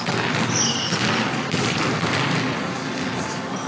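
Basketball dribbled on a hardwood gym floor: about four sharp bounces, unevenly spaced, in the first couple of seconds.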